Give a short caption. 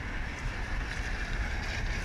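Wet-street outdoor ambience.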